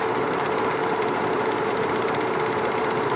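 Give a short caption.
Film projector running.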